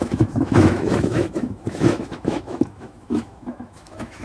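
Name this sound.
watering can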